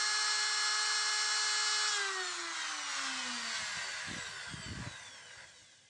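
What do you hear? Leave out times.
Trim router mounted as a CNC spindle, running at full speed with a steady high whine.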